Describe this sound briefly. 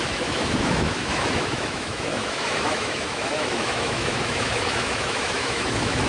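Heavy rain falling steadily in strong, gusting wind, with the wind rumbling on the microphone.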